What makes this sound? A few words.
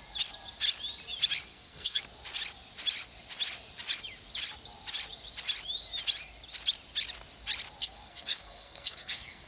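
nestling birds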